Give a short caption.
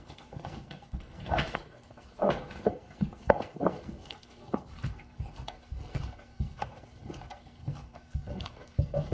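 Great Dane chewing a raw deer shank: an irregular run of wet crunches, cracks and tearing sounds as its teeth work the meat and bone.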